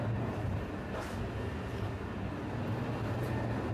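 Steady rushing background noise with a low hum in a commercial kitchen, with gas burners alight under the pans.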